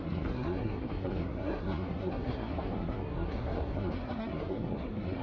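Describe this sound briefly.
Agnibina Express passenger train running along the track, heard from a carriage window: a steady rumble and rattle of the moving train, with wheel clicks over the rail joints, more of them in the later part.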